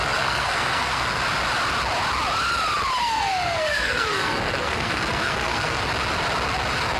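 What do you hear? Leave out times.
Emergency vehicle sirens over a loud, steady rushing noise.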